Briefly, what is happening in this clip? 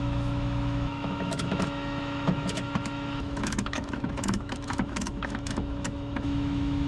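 Steel tow chains clinking and clanking against the aluminium flatbed deck as they are hooked on, in many short sharp hits. Under them runs the steady hum of the idling rollback tow truck.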